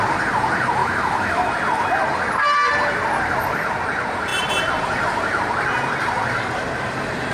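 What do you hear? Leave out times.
Emergency vehicle siren wailing over city traffic noise.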